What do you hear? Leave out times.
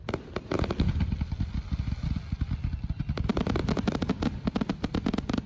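Fireworks finale: aerial shells bursting with a few separate heavy booms, each trailing off in a rumble.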